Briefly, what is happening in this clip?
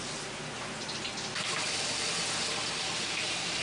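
Water running from a kitchen tap into the sink as a steady hiss.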